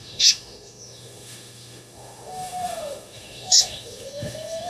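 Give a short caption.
Female double-collared seedeater (coleiro) giving short, sharp calling chirps.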